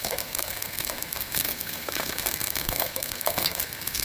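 Hands handling a plastic camcorder body, the Canon UC-X10: small clicks and rustles of plastic parts, with one sharper click about three seconds in.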